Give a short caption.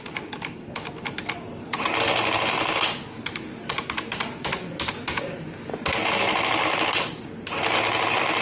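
Citizen CX-123 printing calculator.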